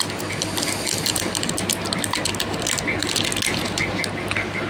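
Small foil-lined Center Fresh chewing-gum wrapper crinkling in the fingers as it is peeled open, with scattered sharp crackles, the loudest about three and a half seconds in.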